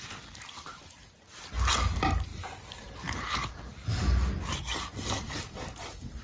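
Kitchen knife cutting raw chicken breast on a wooden cutting board: faint slicing and scraping, then irregular dull knocks of the blade against the board, with one sharp click about two seconds in.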